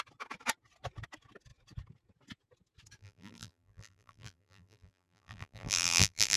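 Handling noise: a run of light clicks, taps and scrapes as a small heater box is picked up and turned in the hands on a workbench. Near the end come two loud bursts of hiss, each about a second long, that stop abruptly.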